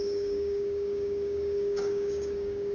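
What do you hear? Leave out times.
Pioneer SX-1250 receiver reproducing the AM test signal from an RF signal generator as a steady low-pitched tone through its speaker: the receiver is tuned to the 1400 kHz test signal during AM tuner alignment.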